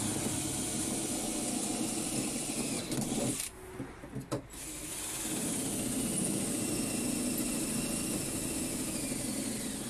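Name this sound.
drill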